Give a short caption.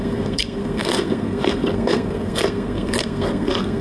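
Close-miked eating: crisp crunching of raw cucumber sticks dipped in sauce.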